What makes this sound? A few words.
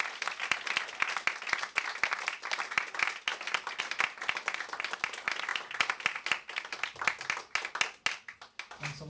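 audience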